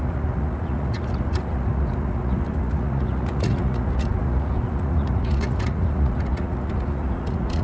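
Light metallic clicks and taps of a TV antenna's metal reflector rods being slid into their bracket, with one sharper click about three and a half seconds in, over a faint steady background hum.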